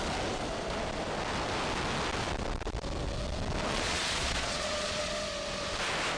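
FPV quadcopter's motors and propellers whining loudly, the pitch rising and falling with throttle, under heavy wind rush on the onboard camera's microphone that swells in gusts.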